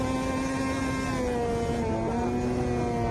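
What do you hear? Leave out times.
Yamaha NMax scooter's single-cylinder engine running while riding, with wind rushing over the microphone.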